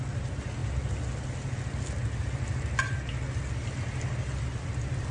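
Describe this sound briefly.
Glutinous-rice hotteok frying in shallow oil on a flat griddle pan, a steady sizzle as the dough balls are pressed flat with a metal hotteok press. The sizzle sits over a steady low rumble.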